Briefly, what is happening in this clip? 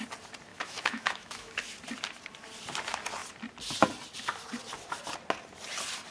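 Paper rustling and pages turning as a printed booklet and a folded sheet of thin paper are handled and leafed through, in irregular bursts with a few soft knocks.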